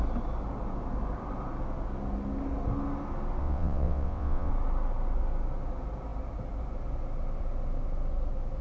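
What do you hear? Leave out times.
Low, steady rumble inside a car's cabin while it idles in stopped traffic.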